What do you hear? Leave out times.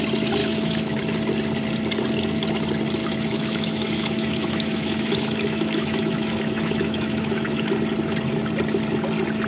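Water sloshing and trickling as a plastic gold pan is swirled and dipped in a tub of muddy water, washing material out over the riffles. A steady low hum runs underneath.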